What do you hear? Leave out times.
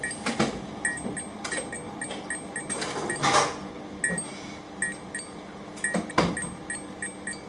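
Fluorescent tube glow starter cycling.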